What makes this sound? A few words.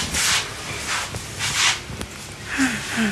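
footsteps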